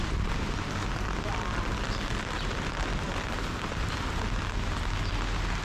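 Steady rain falling, with the patter of many small drops hitting surfaces.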